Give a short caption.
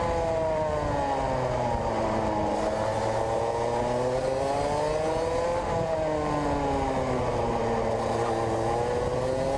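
Racing kart engine heard from on board, revving up along the straights and dropping in pitch into the corners, rising and falling again and again as the kart laps the circuit.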